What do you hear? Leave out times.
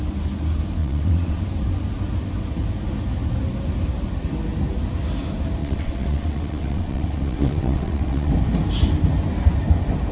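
Sotetsu 8000 series electric train pulling away and running, heard from inside the cab: a low rumble of wheels on rail that grows gradually louder as it gathers speed.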